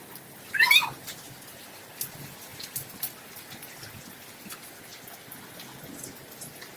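Rain falling steadily, with scattered sharp ticks of drops landing, and a brief high-pitched call about a second in.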